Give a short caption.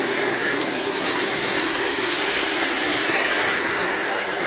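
Heng Long 1/16 Challenger 2 RC tank driving over rough grass.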